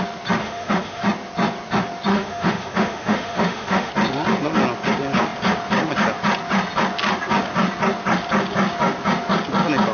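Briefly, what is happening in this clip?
Steam locomotive working hard as it pulls away.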